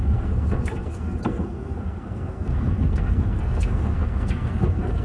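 A car driving slowly, heard from inside the cabin: a steady low rumble of engine and tyres, with scattered light clicks. The rumble eases off briefly about two seconds in, then picks up again.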